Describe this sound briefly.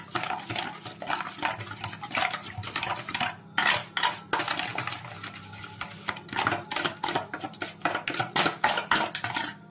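A hand mixing a thick yogurt-and-chilli marinade in a stainless steel bowl: wet mixing sounds with many irregular knocks and scrapes against the steel.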